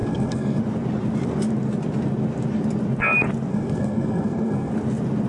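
Steady in-flight cabin drone of an Airbus A380: an even rushing noise over a low hum. A short, high beep sounds once, about three seconds in.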